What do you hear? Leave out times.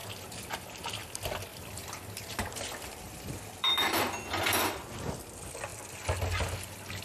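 Washing dishes by hand under a running kitchen tap: steady water from the faucet into the sink, with a few sharper clatters of dishes.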